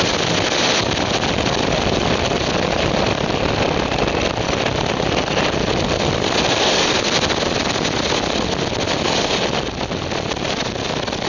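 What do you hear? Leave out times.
Strong wind, over 30 mph, rushing and buffeting the camera microphone in an unbroken noise.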